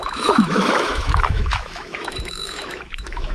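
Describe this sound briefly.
Water splashing and sloshing as a hooked silver arowana thrashes at the surface while it is played in on a rod, in irregular surges.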